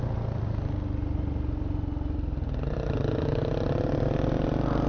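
Motorcycle engine running under way, steady at first, then rising slowly in pitch from about three seconds in as the bike accelerates.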